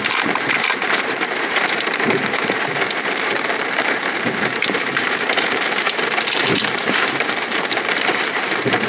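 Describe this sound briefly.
Rain pattering on a car's roof and windshield, heard from inside the car.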